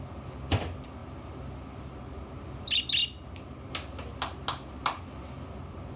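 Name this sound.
budgerigar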